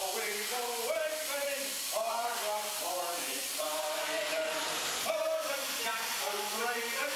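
A crowd of voices singing together, holding notes that move up and down in steps, over a steady hiss of steam venting from the Man Engine puppet.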